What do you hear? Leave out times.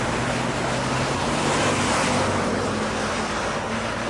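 Street traffic noise.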